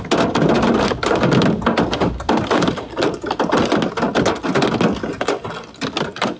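Rapid, irregular knocks and rustling, close to the microphone.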